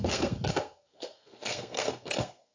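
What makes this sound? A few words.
ratchet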